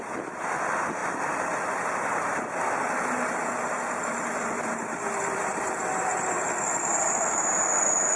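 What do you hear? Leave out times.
Large farm tractor's diesel engine running steadily under heavy load as it hauls a multi-axle hooklift trailer through deep mud.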